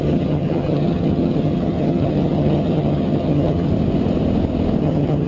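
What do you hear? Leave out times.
Motorcycle engine running steadily under way, mixed with the rumble and clatter of tyres on a gravel track.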